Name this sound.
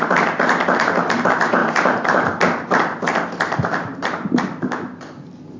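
applause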